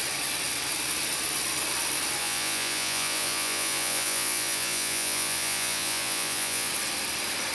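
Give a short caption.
A sawmill bandsaw ripping a slab from a sonokeling (Indonesian rosewood) log carried on a rail-mounted carriage.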